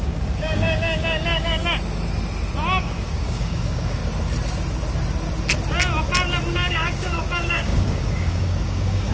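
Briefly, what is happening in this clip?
Heavy diesel engine of a truck-mounted crane running steadily.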